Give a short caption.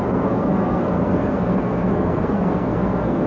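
Steady low rumbling background noise with a faint continuous hum, unchanging throughout.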